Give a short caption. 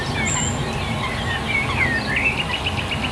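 Several birds singing and calling together: a mix of short chirps and rapid trills.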